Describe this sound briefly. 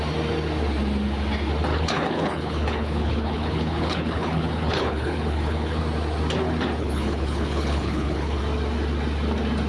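Diesel engines of a loaded dump truck and an excavator running, the engine pitch stepping up and down as the truck pulls away.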